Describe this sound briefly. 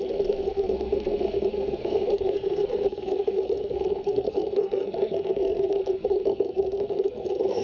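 FPV quadcopter's electric motors and propellers: a steady rattly buzz.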